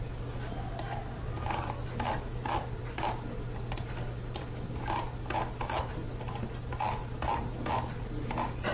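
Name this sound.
computer mouse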